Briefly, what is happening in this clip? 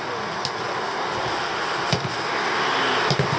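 A football being kicked.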